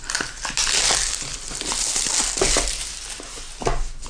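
Plastic shrink wrap being torn and peeled off a trading-card box, an irregular crinkling and crackling.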